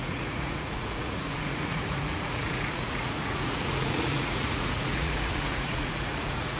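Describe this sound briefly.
Rain falling on a city street, with the hiss of traffic on wet pavement.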